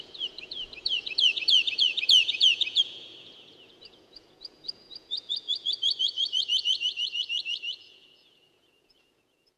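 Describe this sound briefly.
Songbirds singing.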